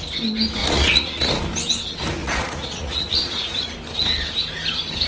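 Bengalese finches fluttering around a wire cage, wings flapping, with many short high chirps repeating throughout.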